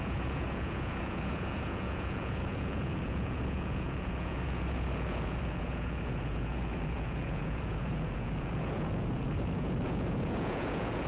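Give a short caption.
Two-seat paratrike's engine and propeller running steadily in flight, with a rushing noise that swells and eases in stretches over the engine drone.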